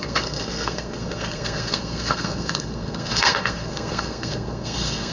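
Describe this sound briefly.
Scattered light taps, clicks and paper rustles from handling a vinyl record's cardboard jacket and white paper inner sleeve.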